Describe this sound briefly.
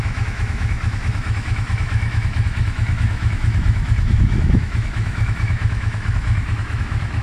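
Kawasaki ER-6n's 649 cc parallel-twin engine idling steadily.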